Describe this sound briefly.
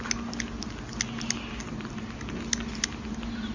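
Newborn kitten suckling from a nursing bottle: irregular wet sucking and smacking clicks, over a steady low hum.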